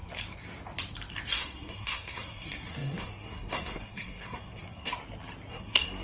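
A person chewing a mouthful of rice and curry close to the microphone, with irregular short smacks and clicks of the mouth.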